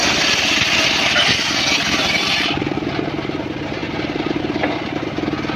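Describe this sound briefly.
Homemade circular sawmill (gergaji srekel) ripping teak logs into planks.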